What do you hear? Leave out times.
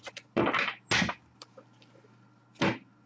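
Trading cards slapped down onto a glass tabletop as they are dealt into piles: a few sharp slaps and taps.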